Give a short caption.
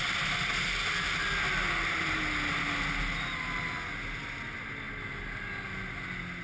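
Yamaha Nytro snowmobile's four-stroke three-cylinder engine and track running at speed, the engine pitch rising and falling with the throttle.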